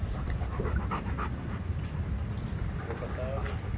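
An Alaskan malamute panting softly, close to the microphone.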